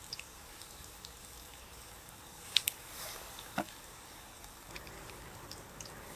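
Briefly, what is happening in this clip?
Onion rings deep-frying in oil in a miniature stainless steel pan: a faint steady sizzle with scattered crackles and pops, and a few sharper clicks of metal tongs against the pan.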